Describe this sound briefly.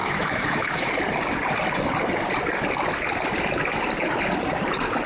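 Mountain stream water pouring between boulders into a pool: a steady splashing rush.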